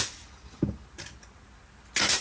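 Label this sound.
clicks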